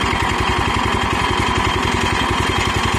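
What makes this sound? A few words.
small engine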